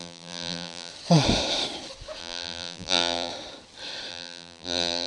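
A winded rider breathing hard near the microphone, a heavy breath every second or so, the sign of exhaustion after a hard ride. There is a brief low falling sound about a second in, and a click about three seconds in.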